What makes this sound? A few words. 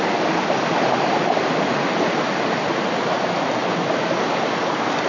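stream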